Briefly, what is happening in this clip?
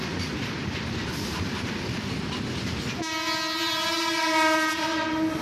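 Steel freight wagons rolling and clattering past on the rails.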